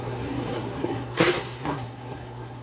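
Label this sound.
handling knocks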